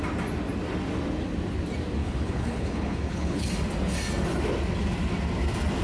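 Freight train's double-stack container cars rolling past at a grade crossing: a steady low rumble of steel wheels on the rails, with a brief higher rush about three and a half seconds in.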